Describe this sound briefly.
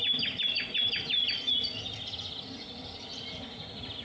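Nightingale singing in phrases of rapid repeated notes and clicks.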